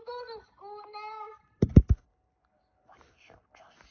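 A child's voice making drawn-out wordless vocal sounds, then three sharp knocks close together about two seconds in, louder than the voice, followed by faint low noises.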